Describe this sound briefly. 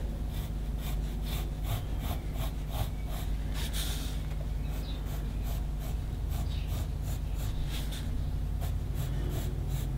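Mechanical pencil graphite scratching on paper in many short repeated strokes, going back over a drawn outline to darken it.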